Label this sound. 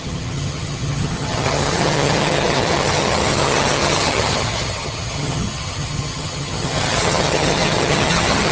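ocean waves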